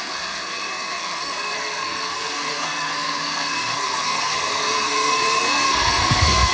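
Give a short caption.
Robot window cleaner's suction fan running with a steady, fan-like whine while the robot clings to and moves over the window glass.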